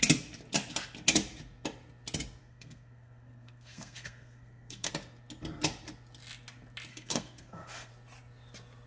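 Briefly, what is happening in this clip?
Ratchet strap buckle being cranked.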